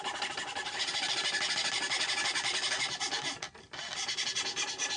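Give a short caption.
Antique New Rogers treadle fretsaw cutting oak: the fine blade strokes rapidly up and down through the wood with a steady rasping.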